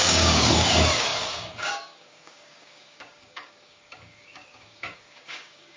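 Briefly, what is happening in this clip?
Handheld portable bandsaw cutting through a steel bar clamped in a vise.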